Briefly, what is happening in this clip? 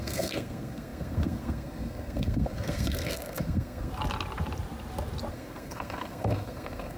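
Handling sounds at a desk: the pages of a thick book being flipped and things being set down, heard as scattered sharp clicks, light crinkles and a few soft thumps.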